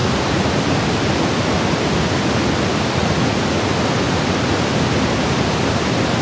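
Steady, even hiss with nothing else standing out: no voices, commands or distinct sounds.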